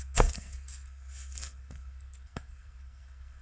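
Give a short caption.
A snow-covered rock set down onto the fire-pit stones.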